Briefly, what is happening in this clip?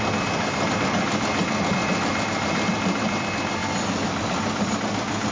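Building-site machinery running: a steady engine drone throughout, with a few faint knocks.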